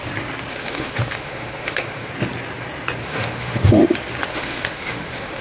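Sticky, freshly activated glue slime being stirred and scooped in a plastic cup with a metal spoon: soft sticky squelching with scattered small clicks of the spoon against the cup. A short low voice-like sound comes about four seconds in.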